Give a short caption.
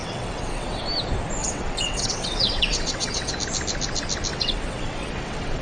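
Open-air country ambience: scattered bird chirps over a steady rushing background.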